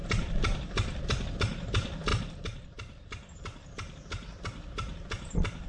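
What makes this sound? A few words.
clicking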